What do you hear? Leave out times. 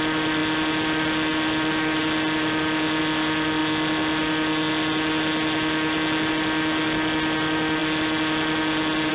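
Electric motor and propeller of a Ranger G2 RC foam plane heard close up from its onboard camera in flight.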